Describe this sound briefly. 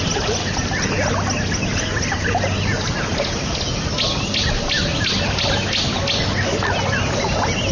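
Jungle river ambience: a steady high insect hiss over flowing water, with scattered falling bird calls.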